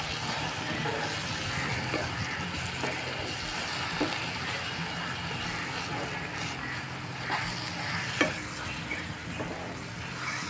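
Silicone spatula stirring and scraping a sautéed mix of gongura leaves, tomato and onion in a nonstick pan over a steady sizzle of frying. Scattered light clicks come where the spatula knocks against the pan.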